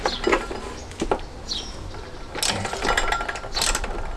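Socket ratchet wrench undoing a 17 mm cylinder head bolt: a few scattered metal clinks of the socket on the bolt, then a dense run of ratchet clicks from about two and a half seconds in as the bolt is wound out.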